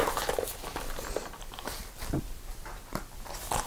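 Handling noise from plastic DVD box-set cases being closed and moved about: a few soft clicks and knocks with faint rustling between.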